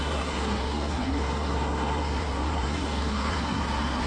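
Motorboat engine running steadily under way: an even low drone with a steady hiss over it.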